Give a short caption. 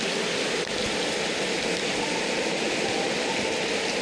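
Hot-spring water running steadily into an outdoor bath, a continuous rushing splash of the free-flowing source, with a couple of small clicks.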